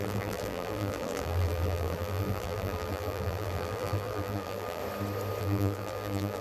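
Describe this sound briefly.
Thick curry gravy bubbling steadily around chicken pieces simmering in a nonstick wok.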